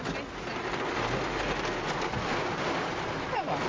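Heavy rain drumming on a car's roof and windows, heard from inside the car as a dense, steady patter.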